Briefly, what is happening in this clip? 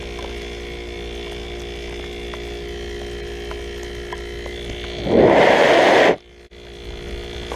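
2001 Comfort Range 2-ton heat pump outdoor unit running in its defrost cycle, a steady hum with several held tones.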